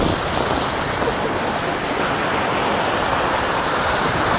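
Sea surf washing and surging over the rocks, a steady rush, with wind on the microphone.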